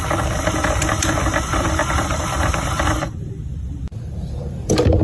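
Electric motor and gear train of an LGB Mogul 2-4-0 G-scale steam locomotive running on a 7-volt bench supply, the wheels spinning freely, a steady whirr. It stops suddenly about two and a half seconds in, and a brief knock follows near the end.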